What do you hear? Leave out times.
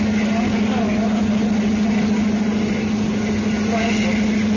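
Vehicle engine running steadily as the vehicle travels, a constant low drone with road noise and no change in speed.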